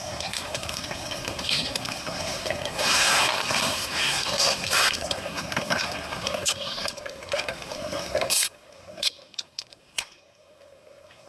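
Kettle on a gas camp stove: a steady hiss with a thin, slowly falling singing tone. The hiss cuts off abruptly about eight and a half seconds in while the faint tone lingers, followed by a few sharp clicks.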